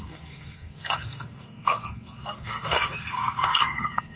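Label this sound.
hand tools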